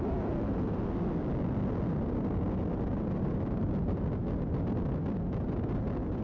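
BMW R1150GS's air-cooled boxer twin running as the motorcycle rides a muddy track, heard through a helmet camera with heavy wind noise on the microphone. From about three and a half seconds in come scattered sharp clicks.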